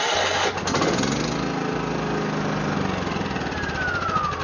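Firman 3650-watt remote-start portable gasoline generator starting: a click, then the engine cranks, catches and runs up to speed, settling into a steady run. A tone glides downward near the end.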